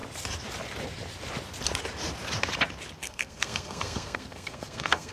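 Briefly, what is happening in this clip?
Pages of an old hardback book being leafed through by hand: a continuous papery rustle with many small crackles and flicks as the pages turn.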